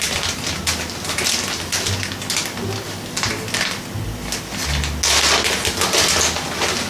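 Clear plastic packaging bag crinkling and rustling in the hands as it is opened, with irregular crackles that grow louder for a stretch past the middle.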